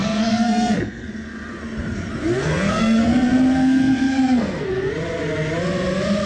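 FPV quadcopter's motors whining, close to the onboard camera. The pitch rises and falls with the throttle: a sharp drop about a second in, a climb back up, and a quick dip and surge near the end.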